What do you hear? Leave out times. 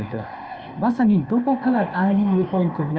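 A man speaking in Japanese: television sumo commentary.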